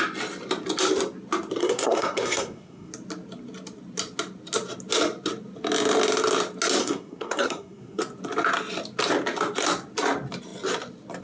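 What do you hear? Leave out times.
Scissors snipping through a thin plastic drink bottle, a dense run of irregular crunching clicks and crinkles as the blades bite and the plastic flexes, cutting a piece off the bottle.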